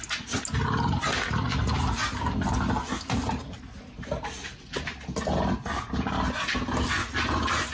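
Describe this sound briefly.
A dog vocalising in low, irregular sounds, with a few sharp knocks from a metal cooking pot being handled.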